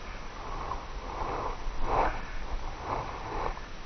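A person breathing through the nose close to the microphone, four breaths about a second apart, the loudest about two seconds in.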